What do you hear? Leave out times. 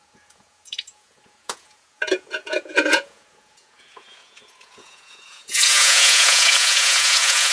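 A few light utensil clinks and knocks.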